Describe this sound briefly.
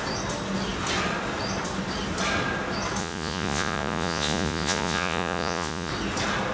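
Packaging-line machinery running.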